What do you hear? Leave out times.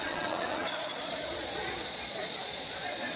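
Spectators talking and calling out over the whir of small electric drive motors as two wired combat robots push against each other.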